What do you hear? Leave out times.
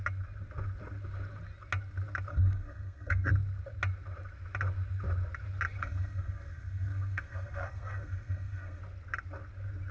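Sailing dinghy moving upwind through choppy water at around five to six knots: water rushing and splashing at the bow over a steady low rumble, with scattered sharp knocks and thuds from the boat.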